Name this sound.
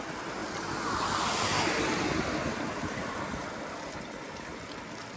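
wind noise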